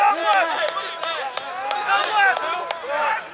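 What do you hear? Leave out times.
Many people's voices talking and calling out over one another on a football field.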